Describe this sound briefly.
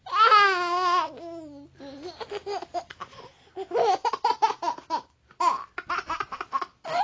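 A baby laughing and babbling in high-pitched bouts of giggles, broken by two short pauses.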